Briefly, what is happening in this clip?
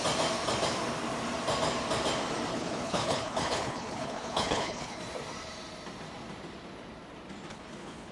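N700-series Shinkansen train accelerating out of the station past the platform: a steady running rumble and hum, with wheels clicking over rail joints more and more often as it speeds up, and two swells of hiss.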